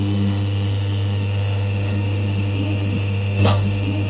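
Steady electrical hum of a neon sign, with a thin high whine over it and a short crackle about three seconds in.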